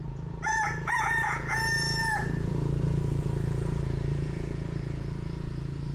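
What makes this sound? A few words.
rooster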